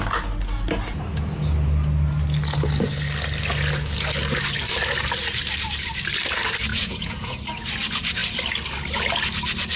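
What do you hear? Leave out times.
Raw rice being washed by hand in an aluminium pot: grains rubbed and swished in water with many small clicks and splashes, over a low steady hum.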